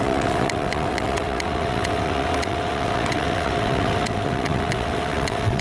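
Bombardier Dash 8 Q400's twin turboprop engines running at high power for the takeoff roll, a steady drone with a held tone, propellers spun up.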